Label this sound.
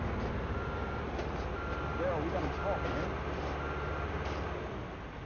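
reversing alarm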